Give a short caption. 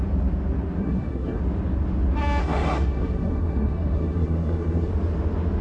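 Diesel railcar engine running steadily, its low hum slowly drifting in pitch.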